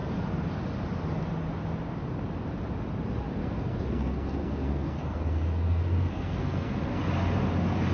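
Traffic din at a busy Manhattan intersection: steady road noise from cars, trucks and buses. A low engine rumble grows louder from about halfway through, and a rush of passing traffic swells near the end.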